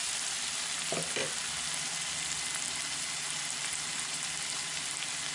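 Chopped onions sizzling and crackling in hot oil in a wok, being sautéed until they brown. A brief knock about a second in.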